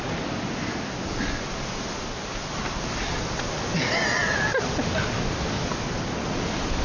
Royal National Park, NSW, Australia - Recording near a rockpool and then.. SPLASH!! (Summer)
I was trying to record the explosion of the waves splashing onto this rockpool, but the microphone and I very quickly were splashed on instead.
Recorded with an Olympus LS-5.
Lilyvale NSW, Australia, 23 January 2015, 07:00